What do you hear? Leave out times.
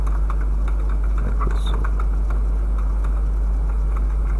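Computer keyboard typing: quick light key clicks in runs, over a steady low hum.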